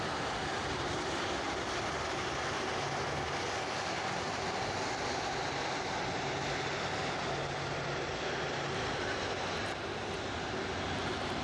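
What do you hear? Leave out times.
Twin Williams FJ44 turbofans of a Cessna CitationJet CJ2+ on final approach to landing: a steady jet rush.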